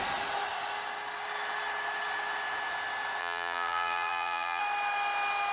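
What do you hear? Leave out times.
Handheld router running at full speed as it is pushed along the jig, cutting a flute into a turned wooden pedestal, with a steady high whine over the noise of the cut.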